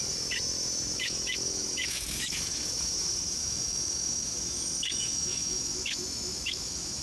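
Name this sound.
bird chick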